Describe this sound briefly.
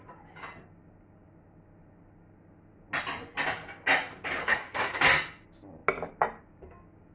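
Crockery and cutlery clattering as a plate and spoon are fetched: a couple of light clicks.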